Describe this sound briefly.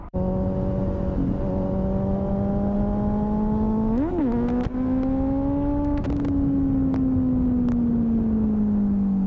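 Kawasaki Z900 inline-four motorcycle engine heard from the rider's seat over wind rush, riding under way on the open road.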